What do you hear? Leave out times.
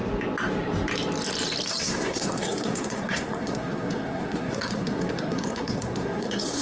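Dried chili peppers frying in hot oil in a small saucepan: scattered crackles and pops over a faint sizzle.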